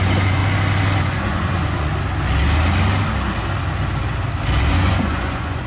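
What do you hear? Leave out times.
Heavy diesel dump truck engine running at a steady idle.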